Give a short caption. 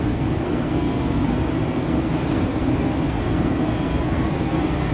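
Steady drone of engines and machinery on a construction site, with no distinct separate events.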